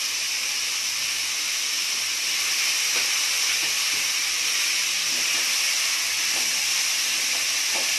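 Chopped onions sizzling in hot oil in an aluminium kadai, a steady hiss, with a few faint scrapes of the wooden spatula stirring them as they sauté.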